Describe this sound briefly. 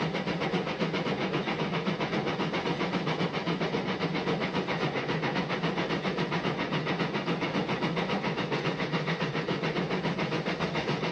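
Narrow-gauge steam locomotive running at a steady speed: an even, rapid chuffing of exhaust beats mixed with hiss and the run of the train on the rails.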